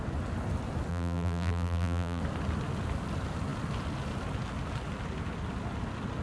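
Light road traffic: cars and a van passing, a steady low rumble of engines and tyres that swells slightly about two seconds in.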